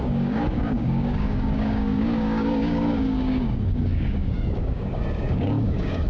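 Off-road race truck engines running hard, the pitch holding steady for a while, dropping about three and a half seconds in, then rising and falling a few times as the trucks rev and pass.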